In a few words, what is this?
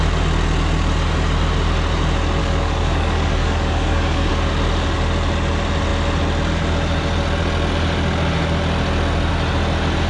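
tractor engine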